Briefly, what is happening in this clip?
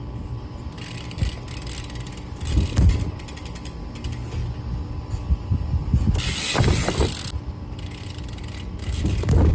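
BMX bike's freewheel rear hub ticking as the bike rolls and coasts, with several thuds from the wheels hitting the ramp.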